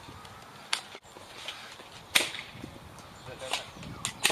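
Exploderz gel-ball blaster being cocked and fired: a series of about six sharp snaps, the loudest one about two and a half seconds in and a quick cluster near the end.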